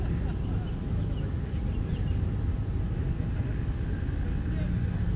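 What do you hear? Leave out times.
Indistinct murmured talk of a group of players over a steady low outdoor rumble.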